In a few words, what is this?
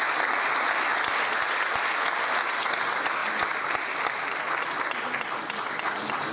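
applause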